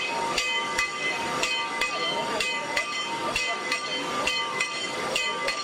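A single church bell in a brick bell gable is swung and rung, its clapper striking about twice a second from about half a second in. Its ringing tone carries on between the strokes.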